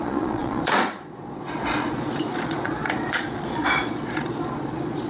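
Homemade pre-charged pneumatic airgun firing one loud, sharp shot about a second in. A few lighter metallic clicks and clinks follow over the next few seconds.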